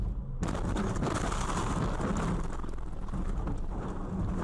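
Car crash heard from inside the dashcam car: under a low engine drone, a sudden loud impact about half a second in, followed by several seconds of crunching metal and breaking glass.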